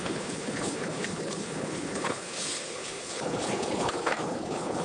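Pork liver stir-frying in a hot wok: a steady sizzle with repeated scrapes and knocks of a metal ladle against the wok as the food is tossed.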